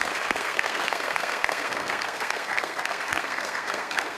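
An audience applauding: many people clapping together in a steady, dense patter.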